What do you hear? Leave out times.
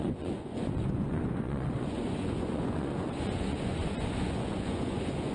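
Loud, steady rush of airflow buffeting the microphone of a camera mounted on a hang glider in flight.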